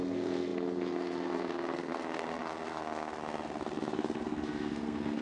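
Piston engines of replica First World War aircraft flying low past, a steady propeller drone whose pitch slowly drops in the middle as the aircraft go by.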